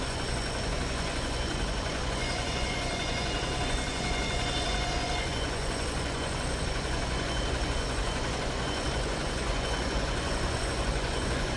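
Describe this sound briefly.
Diesel locomotive (4TE10S) approaching a level crossing.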